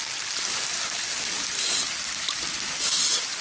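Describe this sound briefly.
A man eating grilled frog meat with his fingers: short bursts of chewing and lip-smacking, with small clicks as meat is pulled from the bones, over a steady background hiss.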